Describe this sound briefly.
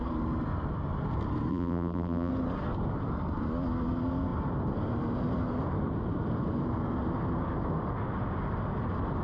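2017 KTM EXC 300 two-stroke enduro engine under riding, its pitch rising and falling as the throttle is worked through the ride.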